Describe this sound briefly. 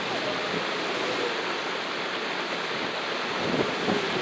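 Steady wind buffeting the microphone over a constant wash of seawater along the shore.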